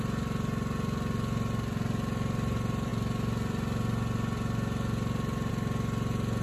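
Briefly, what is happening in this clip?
A small engine running steadily.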